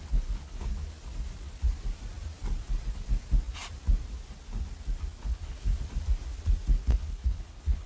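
A pen writing on a small paper card resting on a desk, close-up. It makes an irregular run of soft low thumps as the pen strokes press through the paper, with a few brief scratches of the pen tip, one about three and a half seconds in and two near the end.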